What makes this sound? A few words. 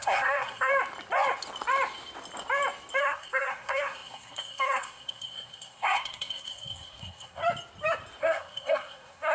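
beagle pack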